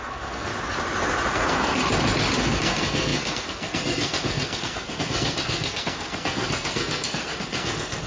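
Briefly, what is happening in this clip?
Amtrak electric trains passing close by on the Northeast Corridor tracks.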